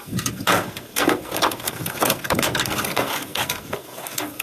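A rain gutter knocking and clattering against the shelter's metal roof edge as it is shoved and adjusted into place by hand: a quick, irregular run of sharp clicks and knocks that thins out near the end.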